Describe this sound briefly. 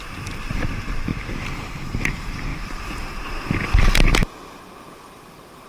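Wind rumbling on a body-worn action camera's microphone over the rush of sea on rocks, broken by sharp knocks and rubbing as hands and jacket sleeve brush the camera while a landed sea bass is handled.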